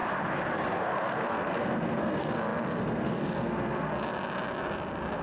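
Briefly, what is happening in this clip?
Jet engine noise from a delta-wing jet aircraft flying past overhead.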